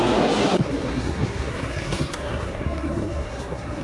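Steady outdoor background hiss that cuts off abruptly under a second in, giving way to a quieter, low street rumble.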